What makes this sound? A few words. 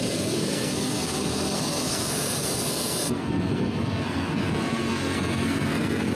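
wind noise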